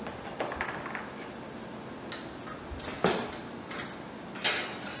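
Knocks and clinks of a stainless steel blender jar and its lid being handled: a few light clicks in the first second, a sharper knock about three seconds in and two more near the end.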